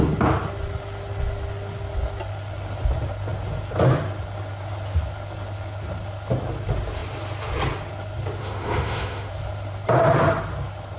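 A few sharp knocks and clatters of kitchen items being handled and set down. The loudest come at the start and about ten seconds in, over a low steady hum.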